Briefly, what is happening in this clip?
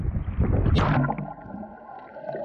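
Steady rush of a fast river.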